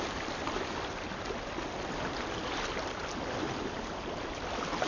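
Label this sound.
lake water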